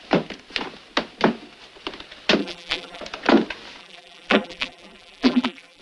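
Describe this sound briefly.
Footsteps on a staircase.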